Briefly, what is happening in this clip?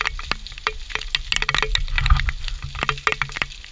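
Rain falling on a wet concrete patio, a steady hiss with many irregular sharp taps of drops landing close by.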